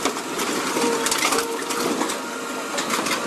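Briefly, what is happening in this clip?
Scrap-handling excavator's grapple crushing and tearing the sheet metal of a car's front end: frequent crunches, cracks and scrapes of bending metal over a steady tone from the machine.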